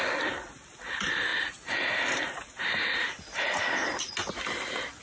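Heavy, panting breaths of a hiker out of breath on a steep rocky climb, about one breath a second, with a few light clicks.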